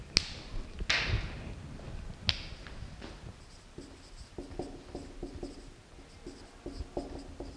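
Three sharp clicks in the first few seconds, then a marker pen squeaking across a whiteboard in short, quick strokes as numbers and letters are written, from about halfway through.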